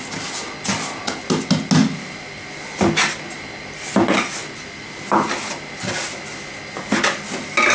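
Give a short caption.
Dough scraper chopping through bread-roll dough and knocking on a floured wooden board.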